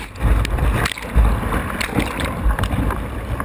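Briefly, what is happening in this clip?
Whitewater rapids rushing and splashing over a kayak's bow and the camera mounted on it, with sharp slaps of water on top.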